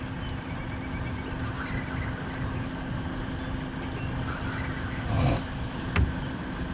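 Boat motor running steadily with a low hum. A short knock comes about six seconds in.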